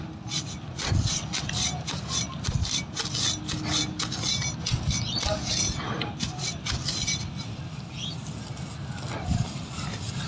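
Short crackles and snaps of a clump of grass being pulled and torn by hand, many in the first seven seconds and fewer after.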